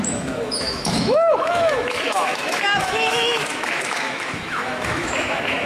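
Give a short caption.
Basketball bouncing on a gym's hardwood floor amid spectators' chatter in a large, echoing gym.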